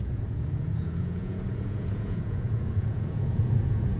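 A car's engine and tyre noise heard from inside the cabin while driving: a steady low rumble.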